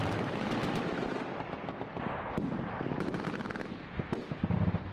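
Live-fire military range: rapid machine-gun bursts mixed with single shots and explosions, a dense, continuous din of firing.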